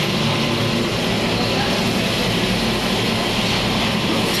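Steady, loud roar of commercial kitchen equipment running, with a low hum under it and no breaks.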